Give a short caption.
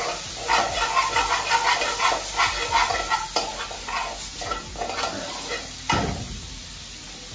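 Chicken frying in a wok, sizzling steadily.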